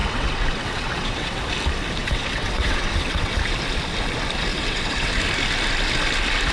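River water rushing and splashing around a small pontoon boat as a hooked trout is handled at the side, a steady hiss that grows a little toward the end, over an irregular low rumble.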